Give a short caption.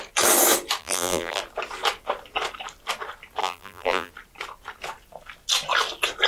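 Close-miked chewing of spicy soupy boneless chicken feet and bean sprouts: quick wet mouth clicks and crunching throughout, broken by several louder slurps of broth and sprouts.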